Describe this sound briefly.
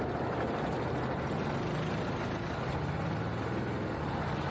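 Go-kart's small petrol engine running steadily under way, heard from on board with a rush of wind noise over it.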